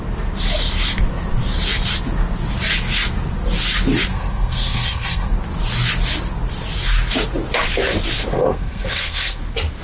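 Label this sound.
massage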